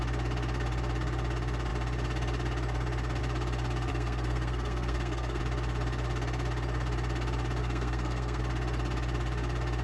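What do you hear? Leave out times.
Home-movie film projector running steadily, with a constant low hum and an even mechanical noise.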